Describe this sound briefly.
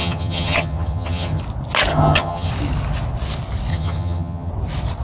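A metal spoon scraping and clinking in an enamel pan of stew.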